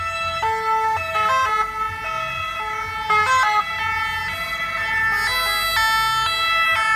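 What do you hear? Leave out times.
Sirens of a convoy of ambulances and police vans passing, several two-tone sirens sounding at once, each stepping back and forth between two notes.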